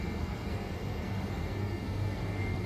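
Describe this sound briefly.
Trenord double-deck electric commuter train pulling into a station and rolling slowly past the platform. Its wheels squeal in high tones that come and go several times over a steady low rumble and hum.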